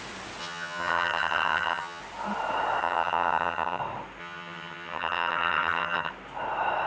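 A person breathing heavily: four slow breaths, each about a second long, coming in two pairs.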